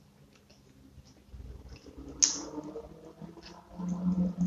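Close-up eating sounds of a person chewing garlic prawn: faint wet mouth clicks and smacks, with a sharper smack about halfway and another near the end. A low hum joins about four seconds in.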